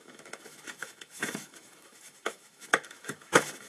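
Small cardboard product box being handled and worked open by hand: scattered taps, scrapes and knocks, the loudest about three and a half seconds in.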